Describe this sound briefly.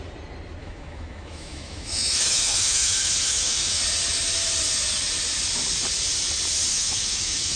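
Air brakes on a stopped freight train of boxcars venting.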